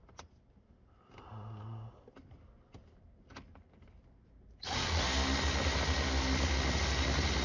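Power driver running steadily for about three seconds from about four and a half seconds in, turning in the 8 mm screw that holds the blend door actuator, then cutting off sharply. Before it, a few light clicks and a brief low hum about one and a half seconds in.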